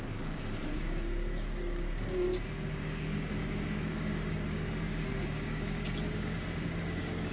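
Diesel backhoe engine running steadily under load while digging a ditch, its note holding level.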